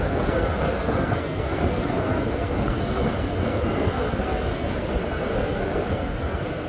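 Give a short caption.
Ocean surf breaking and washing up the beach: a steady low rush of waves.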